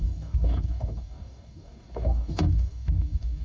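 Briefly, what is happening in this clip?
Small fiberglass boat (a Boston Whaler 150 Montauk) on the water.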